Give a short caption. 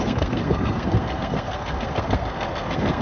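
1951 John Deere Model A tractor's two-cylinder engine running as the tractor is driven, a rapid, even train of exhaust pulses.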